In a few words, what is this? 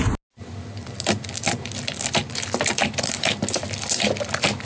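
slime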